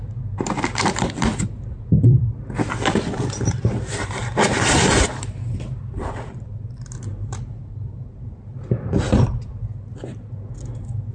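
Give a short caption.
Plastic packaging wrap being cut with scissors and torn and crinkled off, in irregular rustling bursts with a few sharp snaps.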